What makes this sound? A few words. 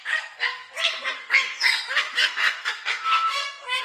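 cockatoo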